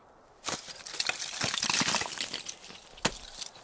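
Ice tool striking frozen waterfall ice, which breaks up: about two seconds of dense crunching and clattering as fractured ice falls away, then one more sharp strike near the end. The tool is smashing out a little divot in the ice so that it will hold.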